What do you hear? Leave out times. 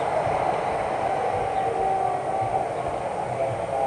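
Amusement ride car in motion: a steady mechanical rumble and whir.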